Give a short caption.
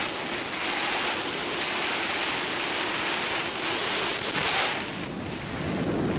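Airflow rushing over the onboard camera microphone of an unpowered F3F slope-racing glider (Predator 2), rising and falling with airspeed and manoeuvres.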